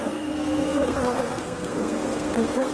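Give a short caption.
Honeybees buzzing around an open top-bar hive, a steady hum.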